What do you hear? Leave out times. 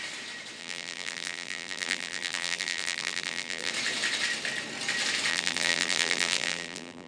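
Clinks and knocks of ice and metal shaker tins being handled.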